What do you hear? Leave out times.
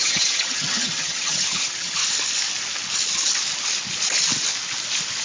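Water from a pond fountain jet spraying and pattering down onto the water and reeds, a steady hiss of falling water.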